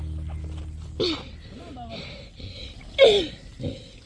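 Children's voices calling out in short bursts, with a louder shout falling in pitch a little after three seconds in. Someone clears their throat near the end.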